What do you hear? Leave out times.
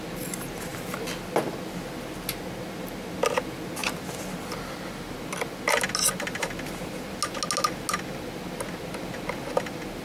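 Light clicks and taps of a small screw and hand tools against the metal hull and steel gearbox of an RC tank.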